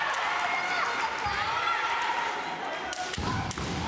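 Kendo kiai: long, high-pitched, drawn-out shouts from the women fencers, overlapping, with a few thuds of stamping feet or strikes on the wooden gym floor near the end.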